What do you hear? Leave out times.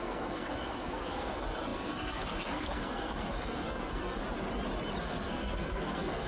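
Shallow river water flowing and rippling steadily over rocks, with a few small knocks or splashes from hands working among the stones.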